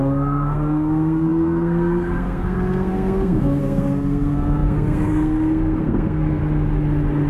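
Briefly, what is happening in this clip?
Chevrolet Corvette C8 Z06's flat-plane-crank V8 under way.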